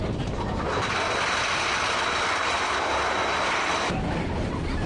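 Mine-train roller coaster running on its track, with a low rumble and wind buffeting the microphone. A steady hiss comes in about a second in and cuts off suddenly about four seconds in.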